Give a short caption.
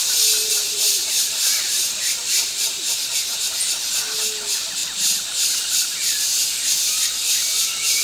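Forest ambience.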